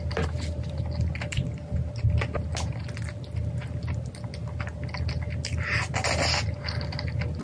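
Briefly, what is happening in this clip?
Close-miked chewing and eating of cheese-topped spicy braised chicken, with wet mouth sounds and occasional sharp clicks of chopsticks and a spoon against the bowl and tray.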